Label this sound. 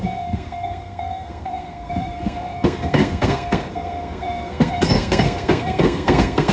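train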